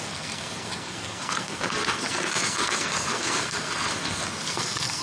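A squirrel chattering: a burst of rapid raspy clicks and high chirps starting about one and a half seconds in and lasting about two seconds, over a steady hiss.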